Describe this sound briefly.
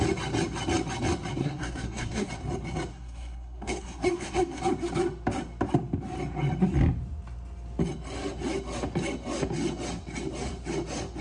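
Farrier's hoof rasp filing a horse's hoof: quick, rhythmic strokes of steel across hoof horn, in several runs with short pauses between them.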